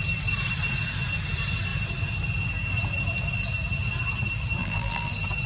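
A steady, high-pitched insect trill holding one pitch, over a constant low rumble, with a few faint short chirps.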